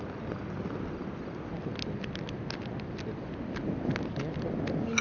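Zip-top plastic food bag being handled and pressed shut: small sharp clicks from its zipper seal, then a louder, brief crinkle of the plastic near the end.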